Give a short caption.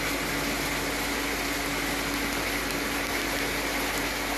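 Steady electric hum with a constant mid-pitched tone over a hiss of moving water, from aquarium pumps and filtration running.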